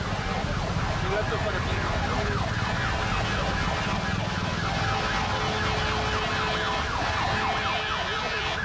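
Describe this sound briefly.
Emergency vehicle siren on a fast yelp.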